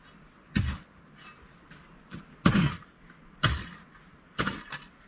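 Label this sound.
knocking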